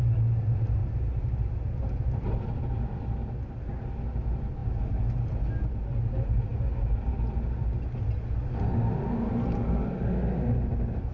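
Amtrak passenger train rolling slowly during a switching move, heard from inside the rear of the car: a steady low rumble of the running train, swelling a little about eight and a half seconds in.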